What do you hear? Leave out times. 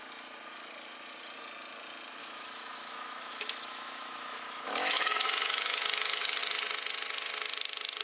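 A petrol post driver's Honda GX35 four-stroke engine idles.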